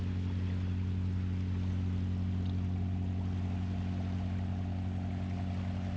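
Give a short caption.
A motor's steady low hum.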